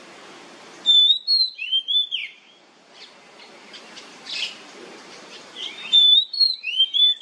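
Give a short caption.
Oriental magpie-robin singing in the loud, full style kept-bird fanciers call nyemplong.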